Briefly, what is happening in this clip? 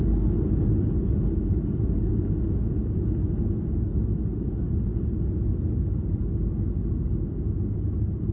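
Cabin noise aboard a Boeing 737-900ER rolling out after landing: a loud, steady low rumble from its CFM56 engines and the runway that slowly fades as the jet slows.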